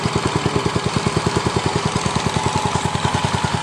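Mitsubishi GM132L single-cylinder four-stroke petrol engine, rated 4 HP, running at a steady even speed while driving an air blower, about eleven beats a second, with a steady whine alongside.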